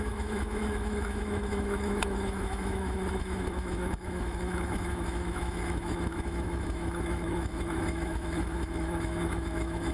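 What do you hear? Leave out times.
Wind rushing and buffeting over a bike-mounted action camera's microphone while riding.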